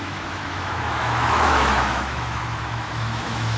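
Road traffic: a low, steady car engine drone, with a car passing by about one and a half seconds in, its engine and tyre noise swelling and fading.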